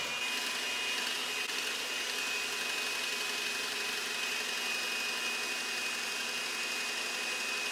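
Electric hand mixer running steadily with a constant whine, its beaters whipping egg whites and sugar in a plastic bowl toward stiff peaks for macaron meringue. It stops near the end.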